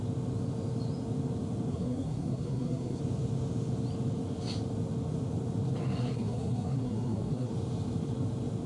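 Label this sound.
room noise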